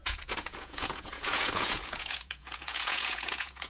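Plastic food packaging crinkling and crackling as bags are pulled out and handled, starting with a sharp snap just after the start, with louder spells of crinkling through the rest.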